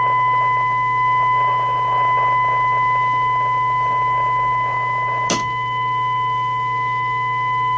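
Steady test tone with overtones and a low hum beneath, from a signal generator received by a Harrier CBX FM CB radio and played through its speaker: distorted and awful, the sign of a badly misaligned receive detector. A single sharp click about five seconds in.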